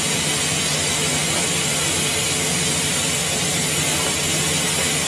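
TIG welding arc on carbon steel pipe, a steady hiss with a low hum under it as filler wire is fed into the weld pool.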